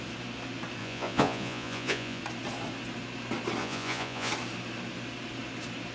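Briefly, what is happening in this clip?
Tractor cab upholstery panels being handled: lifted out of a cardboard box and set down on a table. Scattered soft thumps and rustles.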